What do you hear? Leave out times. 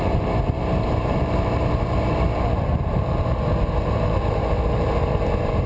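Motorcycle engine running steadily at cruising speed, heard from the rider's own bike, with heavy wind noise on the microphone behind the windscreen. The engine note drifts gently up and down with the road speed.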